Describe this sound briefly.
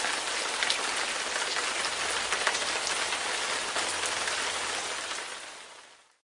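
A steady rain-like hiss fades in.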